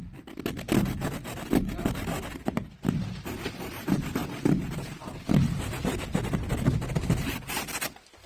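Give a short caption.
A fingertip scraping and rubbing thick frost off the inside of a frozen window pane, in many short, irregular strokes.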